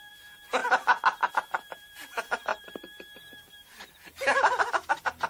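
Two bursts of rapid, pulsing laughter, the second starting about four and a half seconds in, with a faint steady high tone under the first.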